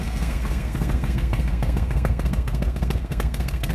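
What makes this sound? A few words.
motorcycle exhaust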